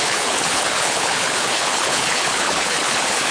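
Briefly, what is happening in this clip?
Steady running water of a small stream, an even rushing with no breaks.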